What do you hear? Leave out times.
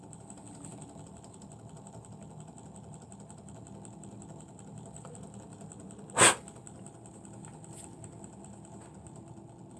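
Small brass tandem-crank model Stirling engine running, a faint steady mechanical clatter from its cranks and flywheel.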